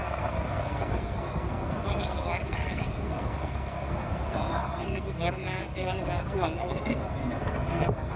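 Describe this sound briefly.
Motorbike running along a road, a steady low engine and road rumble with wind on the microphone.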